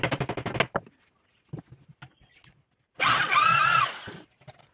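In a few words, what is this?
electric drill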